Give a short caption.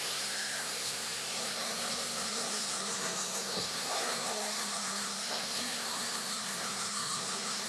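Electric angle grinder with an abrasive disc stripping old paint and rust from an electric motor's metal housing and end cover: a steady motor whine under a rubbing hiss.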